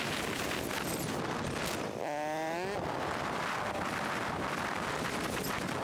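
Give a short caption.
Wind rushing over a helmet-mounted camera on a moving motorcycle.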